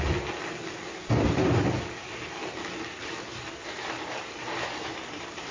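Two sharp knocks in quick succession about a second in, like a cupboard door or bottle being handled, over a faint steady hiss.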